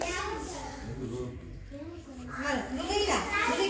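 Young children talking quietly, with one sharp hand clap just after the start.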